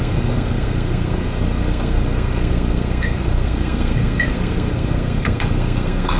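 A few light metallic clicks and clinks, one sharp click at the start and a scattered handful later, as the valve, spring and tools are handled on a bare Tecumseh small-engine block, over a steady low hum.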